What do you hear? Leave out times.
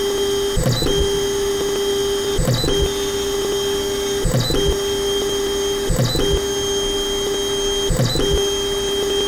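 3D printer stepper motors whining steadily as the print head travels.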